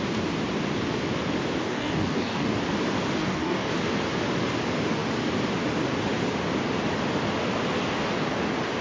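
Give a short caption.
Ocean surf breaking on a beach.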